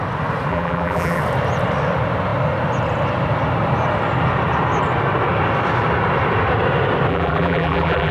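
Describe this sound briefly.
Boeing 737-400 airliner's CFM56 turbofan engines on final approach.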